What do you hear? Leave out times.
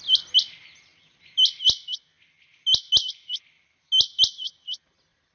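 Male rain quail calling.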